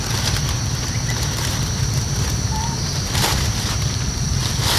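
Outdoor ambience: a steady high-pitched insect drone over a constant low rumble, with two brief soft rustles in the second half.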